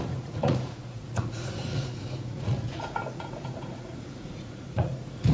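Bread knife sawing through a crusty round loaf, faint cutting and rasping broken by a few small knocks, the loudest near the end.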